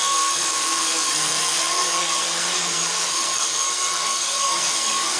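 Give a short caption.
WLtoys V912 micro RC helicopter's electric motors whining steadily in flight, with the whir of its rotors.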